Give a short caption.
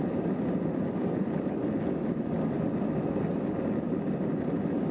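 Jet airliner cabin noise during the takeoff roll: engines at takeoff thrust and the wheels rumbling on the runway, a loud, steady, unbroken noise.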